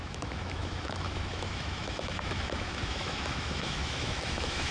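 Heavy rain falling on wet asphalt, with many close, sharp drop hits scattered through it and a low steady hum underneath.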